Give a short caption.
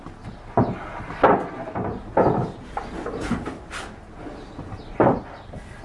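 Solid black walnut cabinet panels knocking against a wooden workbench and the cabinet case as they are handled and stood upright: a handful of sharp wooden knocks.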